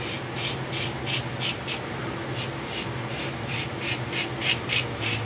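Single-edge safety razor, a 1912–14 Ever Ready lather catcher with a PAL blade, scraping lathered stubble on the neck in short strokes, about three a second, with a brief pause partway through.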